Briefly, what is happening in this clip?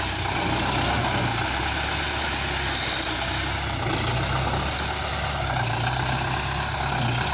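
Tractor diesel engine running under heavy load while hauling a trolley loaded with bricks.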